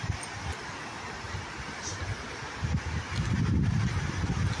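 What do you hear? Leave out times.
Wind buffeting a phone's microphone in two low rumbling gusts, the first the louder, over a faint steady background hiss.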